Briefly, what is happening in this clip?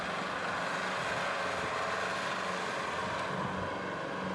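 Kubota M6040SU tractor's diesel engine running steadily as the tractor works through deep, sticky mud, with a few sharp knocks scattered through it.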